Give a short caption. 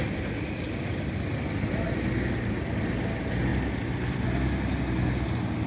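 Diesel cattle-truck engines running and manoeuvring, a steady low rumble, with a few brief knocks and clicks.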